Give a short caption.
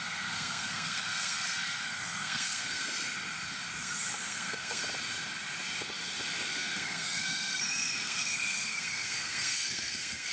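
Twin Pratt & Whitney Canada PW530A turbofans of a Cessna Citation Bravo running at taxi power: a steady high turbine whine over a broad jet rumble.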